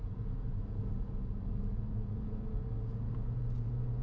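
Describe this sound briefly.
Car driving, heard from inside the cabin: a steady low engine hum over road and tyre rumble.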